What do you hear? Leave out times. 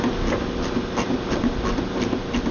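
Steady machine hum holding several pitches, under light clicks and metal taps as the flap bellcrank linkage of a Beechcraft Bonanza is worked by hand.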